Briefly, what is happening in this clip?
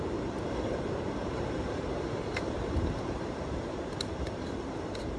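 Steady rushing roar of wind and surf breaking on the rocks below.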